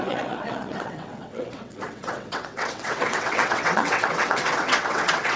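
Audience applauding, swelling about one and a half seconds in and then continuing steadily.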